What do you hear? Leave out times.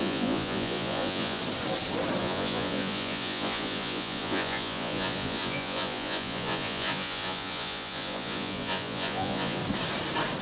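GWR 57xx-class pannier tank steam locomotive working a train, heard from beside the cab.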